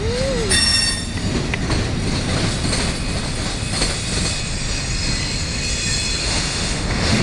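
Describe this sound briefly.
Double-stack intermodal freight train of container well cars rolling past close by: a steady heavy rumble of steel wheels on the rails, broken several times by short spells of high-pitched wheel squeal.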